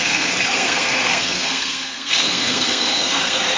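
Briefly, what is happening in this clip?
DeWalt cordless drill with an 8 mm bit boring bolt holes through a wooden headboard post.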